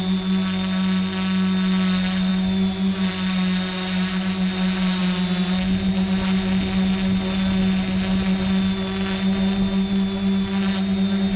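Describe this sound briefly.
Quadcopter's electric motors and carbon-fibre propellers running steadily in flight, heard close up from the camera on the craft.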